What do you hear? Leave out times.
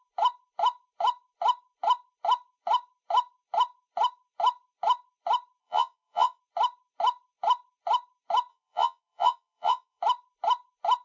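White-breasted waterhen call played as a lure from a small speaker.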